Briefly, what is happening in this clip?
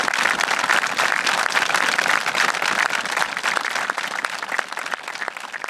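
A crowd applauding, many hands clapping densely and steadily.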